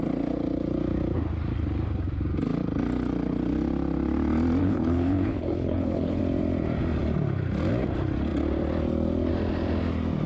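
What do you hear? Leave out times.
A 2007 Suzuki RM-Z450 motocross bike's single-cylinder four-stroke engine, heard onboard while racing, revving up and down as the throttle is worked, with chassis clatter and wind.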